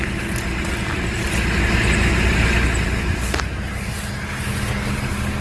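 Steady low hum of an idling engine, with a single sharp click about three seconds in.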